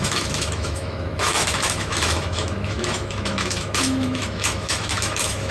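A plastic snack-chip bag crinkling and crackling in irregular bursts as it is handled and opened by hand.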